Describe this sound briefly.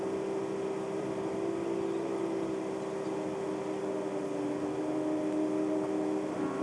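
Kubota KX033 compact excavator's diesel engine running steadily.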